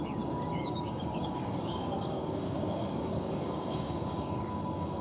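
Tram approaching along its track from a distance: a steady low rumble with a thin steady tone over it. Birds chirp throughout, most busily in the first half.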